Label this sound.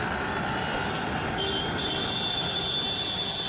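street traffic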